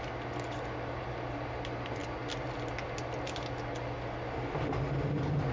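Steady low machine hum with scattered light clicks and taps; a louder, rougher low rumble comes in about five seconds in.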